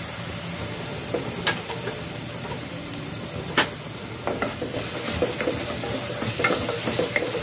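Chopped onion and tomato sizzling in hot oil in a stainless steel pressure cooker, with a spatula knocking and scraping against the pan. There are a couple of sharp knocks about one and a half and three and a half seconds in, and busier stirring in the last few seconds.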